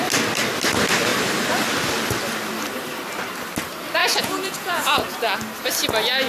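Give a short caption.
Beach volleyball being played.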